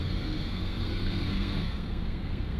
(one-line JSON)
{"title": "龍圖公園, Taipei City - in the Park", "date": "2015-06-04 16:32:00", "description": "in the Park, Bird calls, Chat", "latitude": "25.03", "longitude": "121.54", "altitude": "20", "timezone": "Asia/Taipei"}